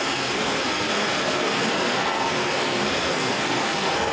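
Fadal 2016L vertical machining center running, a steady whirring, whooshing machine noise of its motors and fans.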